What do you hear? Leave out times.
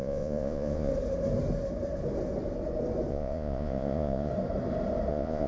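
SkyTrain car running and gathering speed.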